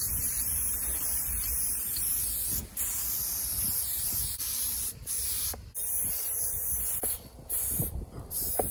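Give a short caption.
Aerosol spray-paint can hissing in long bursts broken by many short pauses, as the can is sprayed on and off.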